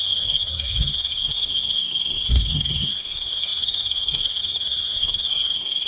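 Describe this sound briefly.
Jungle ambience.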